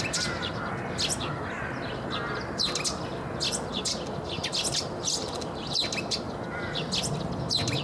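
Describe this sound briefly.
Eurasian tree sparrows chirping.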